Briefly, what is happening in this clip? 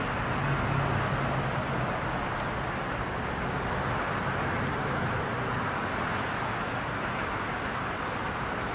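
Steady rolling rumble of a Long Island Rail Road electric train pulling away from the station, fading slowly as it recedes.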